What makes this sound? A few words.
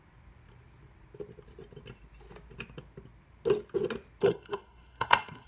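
cordless drill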